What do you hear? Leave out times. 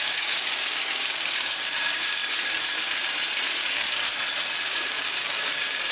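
Kubota B7200's three-cylinder diesel engine running steadily just after being started.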